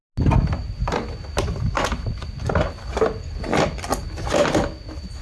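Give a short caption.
Hand tools and plastic scooter body panels being handled: a run of clicks, knocks and rattles.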